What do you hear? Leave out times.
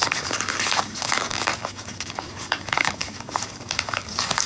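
Thin, papery stickers being peeled off a plastic-feeling sticker sheet, with irregular crinkling and rustling of the sheet and small taps as they are pressed onto a planner page.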